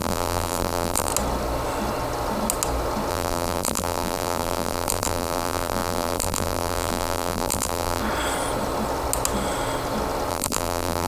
Sound effects > Objects / House appliances
CMPTKey-Blue Snowball Microphone Logitech M187 Mouse, Clicking Nicholas Judy TDC
A Logitech M187 computer mouse clicking.